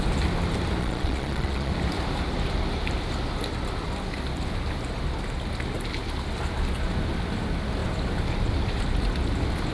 At the fishing port, Bird sound, Sound of the waves, tide, Dog barking